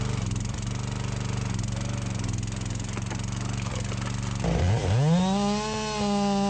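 A hydraulic log splitter's small engine runs steadily. About two-thirds of the way in, its note dips and then climbs to a higher, steady pitch, slightly louder, as the engine speeds up.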